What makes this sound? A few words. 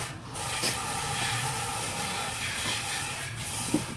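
background noise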